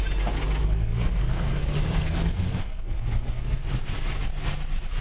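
A 4x4's engine running steadily as it drives over a rough dirt trail, heard from inside the cab. The engine's pitch shifts slightly, and short knocks and rattles come from the bumpy ride throughout.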